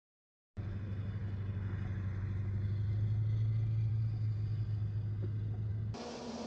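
Military air-cushion landing craft (LCAC hovercraft) running as it comes up the beach: a loud, steady low engine drone that starts abruptly about a second in. Near the end it switches suddenly to a harsher, hissier sound with higher tones.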